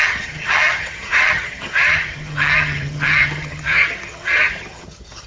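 Footsteps crunching through fresh snow, about two steps a second, stopping about five seconds in. A few light clicks follow near the end.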